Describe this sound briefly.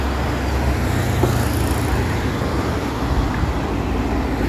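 Street ambience with road traffic.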